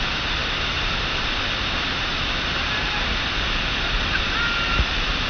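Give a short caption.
Steady rushing of a mountain torrent in the gorge below the bridge.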